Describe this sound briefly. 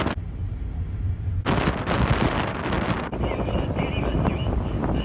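Wind rushing over a phone microphone from a moving car, in two long loud stretches, over the car's steady low road and engine rumble.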